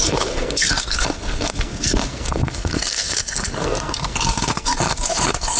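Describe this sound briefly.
Thin slab of ice with basil seeds frozen in it being bitten and chewed close to the microphone: a dense, continuous run of sharp crunches and crackles.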